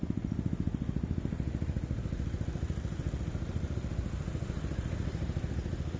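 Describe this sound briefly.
Motor scooters and motorbikes in city traffic.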